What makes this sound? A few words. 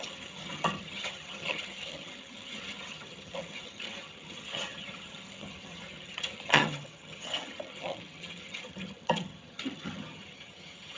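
frying pan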